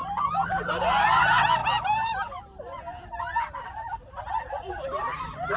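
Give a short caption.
A group of young people laughing and shrieking together in irregular outbursts inside a moving van, with the van's engine and road rumble underneath.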